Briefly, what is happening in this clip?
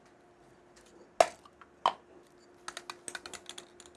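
A couple of sharp knocks.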